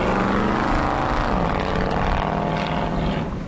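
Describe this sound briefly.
Hot rod's engine revving hard as the car accelerates away.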